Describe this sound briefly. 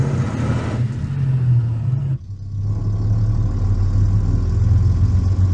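Heavy tow vehicle's engine running with a steady low drone.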